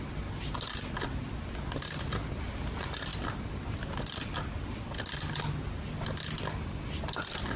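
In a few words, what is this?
ratchet wrench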